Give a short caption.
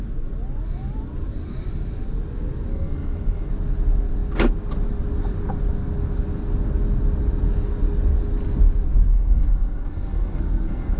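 Inside a car's cabin driving on a wet road: steady engine and tyre rumble.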